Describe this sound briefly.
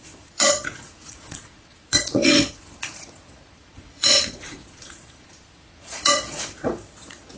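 Metal spoon clinking against a glass bowl while grilled eggplant slices are tossed in a wet marinade.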